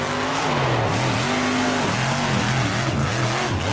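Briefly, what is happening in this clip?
Off-road race vehicle's engine revving hard, its pitch swinging up and down again and again over a loud rushing noise.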